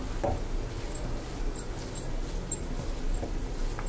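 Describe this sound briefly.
A wooden spatula stirring and scraping thick, grainy moong dal halwa around a nonstick pan.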